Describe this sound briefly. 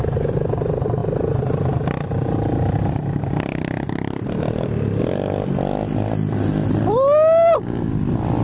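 125cc pit bike's single-cylinder engine running under way, its pitch rising and falling as the throttle is worked and gears change.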